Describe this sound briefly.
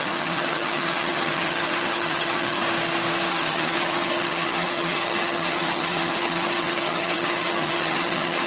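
Shop-Vac wet/dry vacuum running at full speed with one steady whine over a rush of air, its nozzle held to a dusty refrigeration condenser coil.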